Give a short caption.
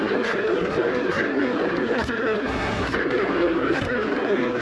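Loud, harsh, distorted noise like static, steady throughout, with irregular crackles and no clear tune or voice.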